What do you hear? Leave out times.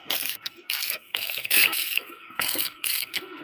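Irregular metallic clicking and rattling of a mechanism being worked.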